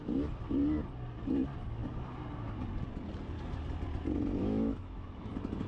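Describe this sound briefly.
Husqvarna TE300 single-cylinder two-stroke dirt bike engine revving up and down over and over, its pitch rising and falling with the throttle, with brief drops between revs.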